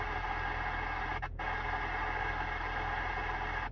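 FM receiver static hiss from a mobile VHF amateur radio being stepped through NOAA weather radio channels where no voice is coming through. The hiss briefly drops out about one and a half seconds in as the channel changes, then cuts off just before the end, over a low steady hum.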